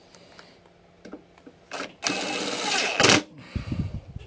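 DeWalt cordless impact driver on a long extension bar, spinning and hammering a nut down onto the lawnmower engine's airbox studs. It starts about two seconds in and runs for just over a second before stopping.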